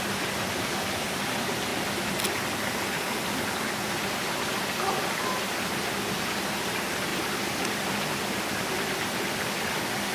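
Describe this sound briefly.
Steady rushing noise of running water.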